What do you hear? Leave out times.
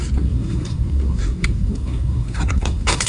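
Hockey trading cards being handled: brief papery rustles and scrapes as the cards slide against each other, with a few sharp clicks.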